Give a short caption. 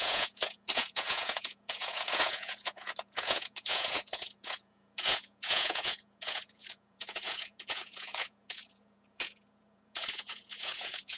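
Small craft supplies and embellishments being handled and sorted, in irregular bursts of rustling and clattering with short pauses between, over a faint steady electrical hum.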